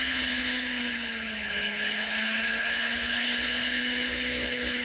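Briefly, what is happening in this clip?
Radical SR3-RSX racing car's engine running hard under load, heard from the open cockpit. The pitch sags and climbs.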